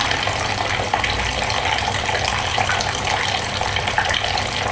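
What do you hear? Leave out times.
Tabletop waterfall fountain running: thin streams of water falling from its top ledge into a shallow basin, a steady splashing trickle.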